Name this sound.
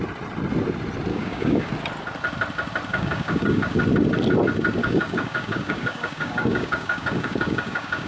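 tractor engine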